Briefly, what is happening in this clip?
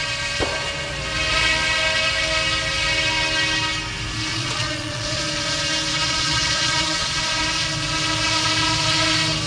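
YXZNRC F09 Black Hawk RC helicopter in flight: the steady high whine of its electric motors, wavering slightly in pitch.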